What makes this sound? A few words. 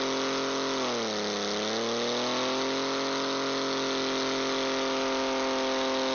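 car engine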